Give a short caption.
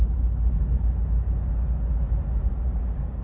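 Steady low rumble of engine and tyres on the road, heard inside a Jeep's cabin while it drives in traffic.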